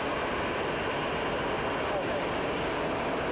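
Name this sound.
jet engine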